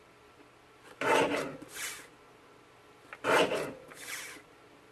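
Fiskars 12-inch guillotine paper trimmer slicing through a strip of printed cardstock: two rasping cuts about two seconds apart, each followed by a fainter scrape.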